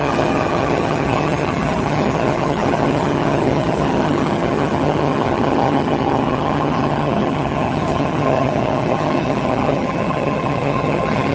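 BEML-built metro train pulling into a station platform and braking, with steady rolling noise. About halfway through, an electric whine falls steadily in pitch as the train slows.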